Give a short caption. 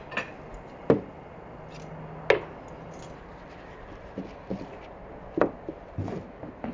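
Scattered clinks and light knocks of china plates, glasses and cutlery being set down on a cloth-covered table.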